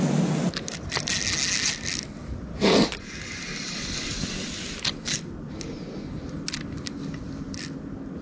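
Close handling noises: scrapes and sharp clicks, with one loud short thump about two and a half seconds in. A steady low rushing noise cuts off abruptly just under half a second in.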